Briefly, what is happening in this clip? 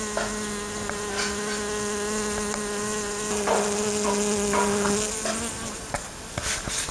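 A bee buzzing in flight close to the microphone.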